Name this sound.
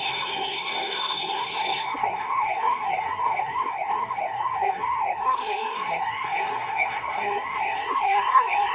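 siren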